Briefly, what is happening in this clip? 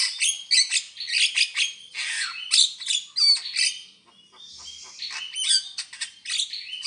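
Javan myna (jalak kebu) calls played as a bird-lure recording.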